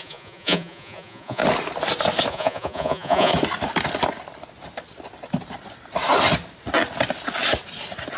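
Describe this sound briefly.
Cardboard trading-card box being opened: a Westcott cutter slitting the seal, the cardboard tearing and the flaps scraping.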